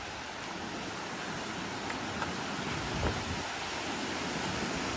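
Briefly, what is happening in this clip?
The Merced River rushing over granite at the top of Nevada Fall: a steady whitewater rush, with a few low gusts of wind on the microphone.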